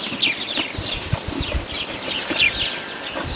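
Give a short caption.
Small birds chirping over and over with short, falling chirps.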